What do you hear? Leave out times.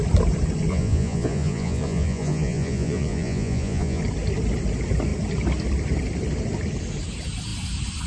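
Steady running water of a small irrigation ditch, a continuous trickling flow.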